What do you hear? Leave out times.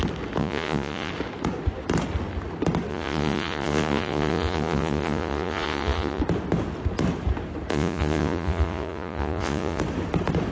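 Fireworks display in full barrage.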